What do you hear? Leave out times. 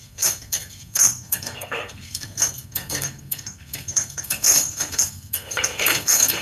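Irregular light clicks and small rattles of chandelier parts being handled as wire is fed through a socket cup and the cup is set on the arm.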